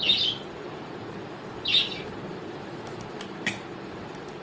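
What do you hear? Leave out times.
A bird chirping.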